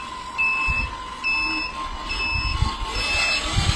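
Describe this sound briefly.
Toy RC tractor-trailer dump truck reversing.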